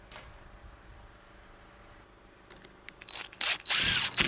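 A pencil marking a painted steel roofing panel, in a quick run of loud scratching strokes starting about three seconds in. Before that, only a faint steady background with insects trilling.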